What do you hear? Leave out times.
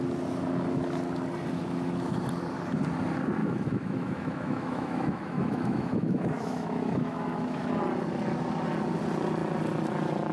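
Steady rumble of wheels rolling fast on asphalt, mixed with wind rushing over the microphone, on a downhill longboard run.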